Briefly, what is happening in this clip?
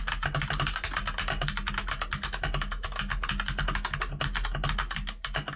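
Rapid, continuous typing on a plastic-framed Keychron K4 mechanical keyboard with Gateron Brown tactile switches: a dense stream of key clicks and clacks.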